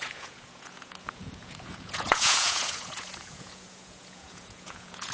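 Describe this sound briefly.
A stranded Humboldt squid splashing in shallow seawater.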